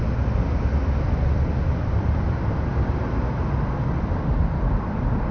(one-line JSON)
{"title": "East Elmhurst, Queens, NY, USA - Sitting Underneath The LaGuardia Airport Welcome Sign", "date": "2017-03-03 14:30:00", "description": "Traffic intersection at the entrance to LaGuardia Airport", "latitude": "40.77", "longitude": "-73.89", "altitude": "8", "timezone": "America/New_York"}